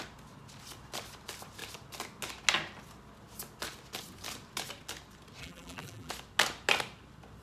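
A tarot deck being shuffled by hand: cards slapping and flicking against each other in an irregular run of light snaps, with a sharper snap a little under three seconds in and two more toward the end.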